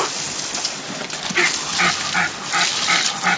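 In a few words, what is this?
dog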